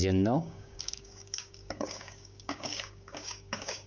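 Scattered light clinks and scrapes of a bowl and utensil against a metal baking tray as thick semolina batter is poured in and the bowl is scraped out, over a faint steady hum.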